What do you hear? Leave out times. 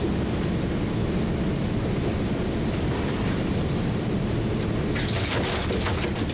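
Steady low drone of an idling boat engine.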